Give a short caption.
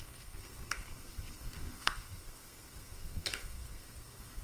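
Small plastic sachet of peanut butter being squeezed and handled: irregular light crackles and clicks of the packet, with a few sharper ticks scattered through.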